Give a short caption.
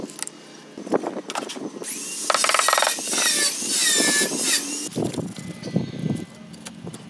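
Rubber mallet tapping a large ceramic wall tile into its adhesive bed, with scraping and rubbing as the tile is worked into place.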